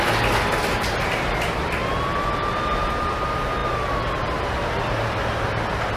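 City traffic soundscape: a steady low rumble with a distant siren that rises about one and a half seconds in, holds, then slowly falls away.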